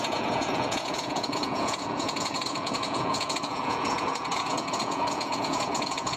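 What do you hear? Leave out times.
Wooden roller coaster train rattling and clattering along its track at speed, with rushing wind noise on the microphone.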